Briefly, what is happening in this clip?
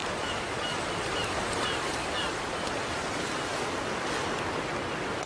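Steady beach ambience of surf and wind, with a run of faint, short, high chirps.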